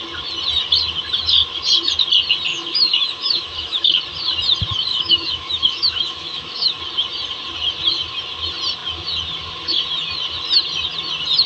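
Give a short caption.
A large flock of young chicken chicks peeping nonstop, with many short, high, falling calls overlapping each other.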